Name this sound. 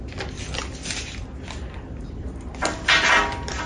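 tissue paper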